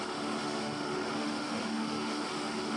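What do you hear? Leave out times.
Small fishing boat's engine running at a steady cruising speed, a constant low hum over the rush of water along the hull.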